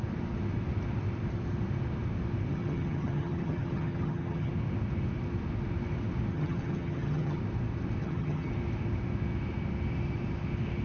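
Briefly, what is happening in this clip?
Steady rumble and running noise inside an N700-series Shinkansen passenger car travelling at speed.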